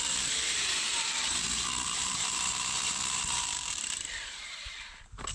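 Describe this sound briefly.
Electric rotary hammer chiselling into an old, cracked concrete house foundation, running steadily.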